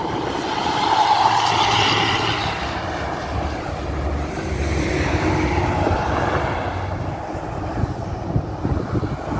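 Intercity buses driving past on a highway, engine and tyre noise rising and falling as each one passes.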